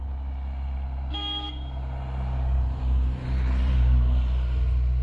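A vehicle horn toots once, briefly, about one and a half seconds in, over steady engine hum and road noise.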